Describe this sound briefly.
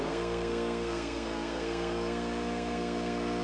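1995 Honda VFR750's 90-degree V4 engine idling.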